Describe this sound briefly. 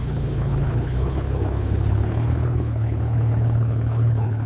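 Rock bouncer buggy's engine running loud and steady as the buggy crawls up a boulder step.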